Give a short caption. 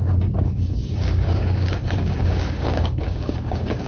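Cardboard corn starch box being torn and pried open by hand.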